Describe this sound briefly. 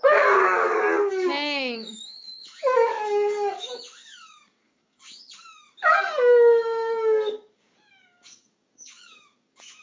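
Basset hound howling and whining, a long run of short falling yelps and whines broken by several drawn-out howls.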